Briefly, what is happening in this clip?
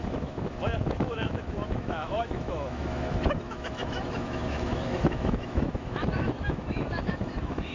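Speedboat engine running steadily under way on the river, with wind buffeting the microphone.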